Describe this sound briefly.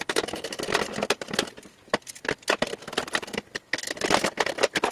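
Small metal hardware and a steel ammo-can lid being handled and fitted, clinking and rattling with many quick clicks. The rattling comes in several busy stretches.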